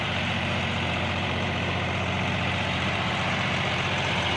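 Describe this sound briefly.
Massey Ferguson tractor's diesel engine running steadily under heavy load, hauling a towering sugarcane trolley.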